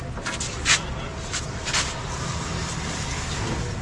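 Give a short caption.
Steady low rumble of a vehicle engine running nearby.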